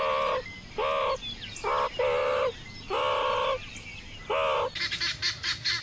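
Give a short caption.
Animal calls.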